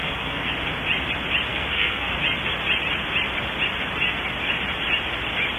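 Acorn woodpecker calling, a series of about a dozen short calls at roughly two a second, over a steady hiss.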